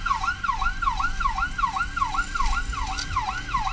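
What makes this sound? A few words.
siren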